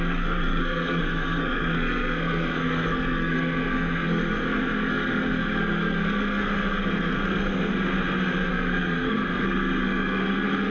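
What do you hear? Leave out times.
Motorcycle engine running at road speed, heard from on the bike under a dense, steady rush of wind noise.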